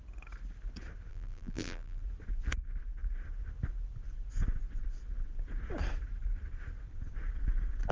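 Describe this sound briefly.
A man straining to push over a standing dead tree, grunting and breathing hard over heavy low rumbling and rubbing.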